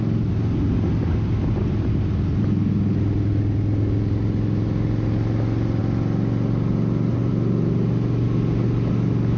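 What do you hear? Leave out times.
Cruiser motorcycle engine running at steady highway cruising speed, a low, even drone with road and wind noise.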